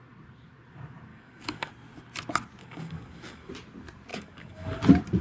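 Handling noise from the camera being picked up and moved close to the microphone: irregular clicks, rustles and knocks, with a short squeak and the loudest thump about five seconds in.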